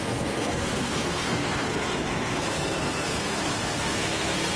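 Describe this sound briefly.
Onboard sound of a Sodi racing kart at speed: the engine running hard under wind and rushing noise on the microphone.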